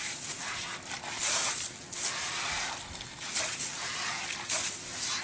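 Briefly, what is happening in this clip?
Water spraying from a hose-fed Aqua-Comb grooming comb as it is worked through a wet dog's coat: an uneven hiss that swells and fades.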